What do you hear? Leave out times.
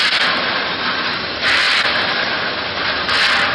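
Peanuts tumbling and rubbing inside a rotating 304 stainless steel coating pan, a steady rushing noise.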